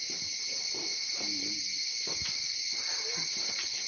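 Steady chorus of insects, a dense high-pitched buzz that holds unbroken throughout.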